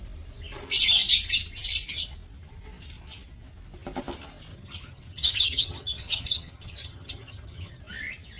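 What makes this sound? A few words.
lovebird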